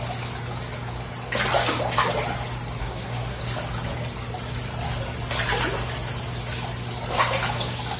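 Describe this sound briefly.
Water running and trickling in an aquaponics fish tank over a steady low hum.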